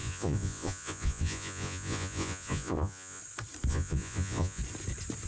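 Wooden rolling pin rolling out a thin sheet of dough: an irregular run of dull thumps and knocks as the pin rolls and taps against the work surface.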